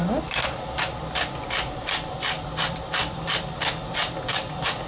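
Wooden pepper mill twisted by hand, grinding peppercorns: short, even grinding strokes about three times a second.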